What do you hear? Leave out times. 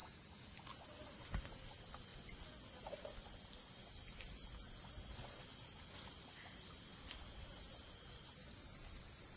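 Steady, high-pitched chorus of insects shrilling without a break.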